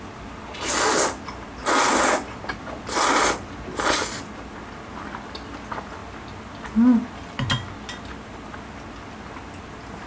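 Udon noodles slurped off chopsticks: four short slurps about a second apart, followed a few seconds later by a brief low hum from the eater and a light click of chopsticks against a steel bowl.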